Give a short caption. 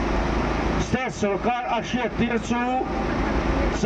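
A man's voice reading a statement aloud into a handheld microphone, amplified through a loudspeaker, in phrases separated by short pauses, over a steady background noise.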